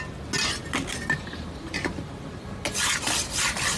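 A kitchen cleaver being sharpened on a stone, faint: a few light clinks of the steel blade at first, then from about three seconds in a quick run of scraping strokes of steel on stone.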